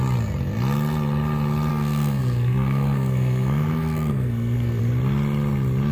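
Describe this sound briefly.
Turbocharged Can-Am side-by-side engine running at low speed.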